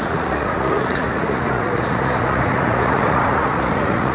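Railway station platform ambience: a steady low rumble, with a low hum that sets in about one and a half seconds in and grows slightly louder.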